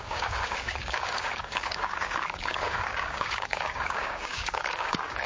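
Hands swishing and rubbing a batch of small clams in a bucket of muddy seawater: water sloshing, with many small clicks through it as the shells knock together.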